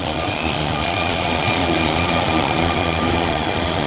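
Vintage electric tram of the Sóller line and its open trailer cars rolling past on street rails: a steady rumble of wheels on track with faint steady high tones above it, growing louder to a peak about three seconds in as the cars pass close by.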